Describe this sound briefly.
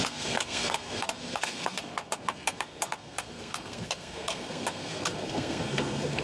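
Wind and water noise with a low steady hum on a boat at sea.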